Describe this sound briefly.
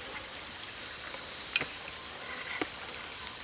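A steady, high-pitched chorus of insects buzzing, dipping briefly a few times, with scattered faint clicks and taps from hands handling a raw chicken and tying it with string.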